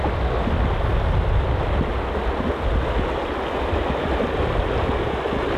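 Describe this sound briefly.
Creek water running over rocks, a steady rushing.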